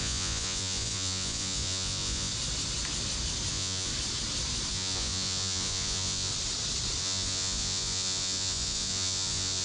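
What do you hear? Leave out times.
Steady rushing noise of river water, with a low wind rumble on the microphone.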